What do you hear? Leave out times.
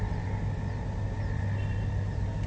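Steady outdoor background rumble with a faint continuous hum and a few faint, short high chirps from distant small birds.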